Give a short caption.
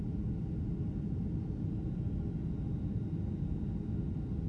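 Steady roar of a Boeing 767-300ER's jet engines and airflow heard inside the cabin during descent on approach to landing, with faint steady whining tones over the roar.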